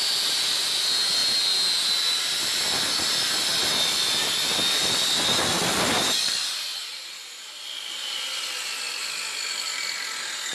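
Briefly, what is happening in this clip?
Electric circular saw cutting wooden boards. The motor's whine sags in pitch as the blade bites and climbs back as it frees.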